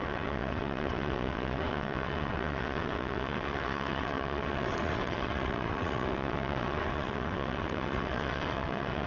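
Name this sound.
jet airliner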